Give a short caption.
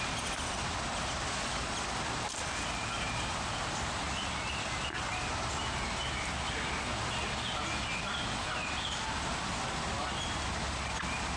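Outdoor background ambience: a steady low hiss with faint scattered chirping and a few sharp clicks spread through it.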